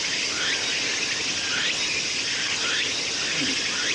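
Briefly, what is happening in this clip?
Outdoor ambience of a steady insect chorus.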